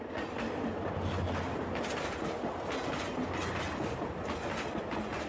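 Train rolling past, its wheels clattering rhythmically over the rails with a low rumble underneath.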